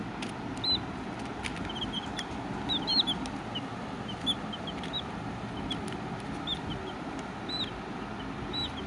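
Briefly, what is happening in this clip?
Baby chicks peeping: many short, high chirps that rise and fall, coming in scattered runs, over a steady background noise. A few sharp clicks stand out now and then.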